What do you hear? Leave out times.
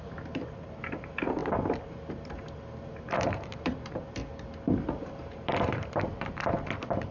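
Pool balls being gathered and set up for a new game: balls rolling and clacking against one another.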